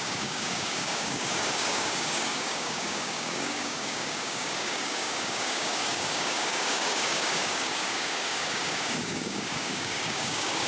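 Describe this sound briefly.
Surf washing and breaking along the shore, with wind buffeting the microphone.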